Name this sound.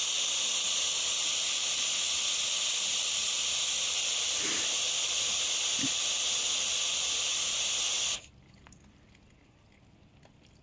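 water spray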